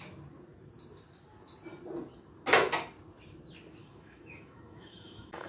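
Kitchen clatter: a metal spatula scraping and tapping in a steel kadai, with one sharp metallic clank about two and a half seconds in. Near the end comes a rustle of the phone being handled.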